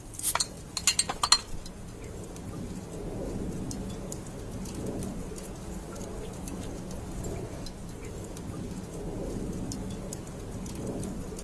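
A few sharp clinks of metal on a glass beer bottle about a half to one and a half seconds in, a bottle being handled and opened, then a faint, steady low background noise.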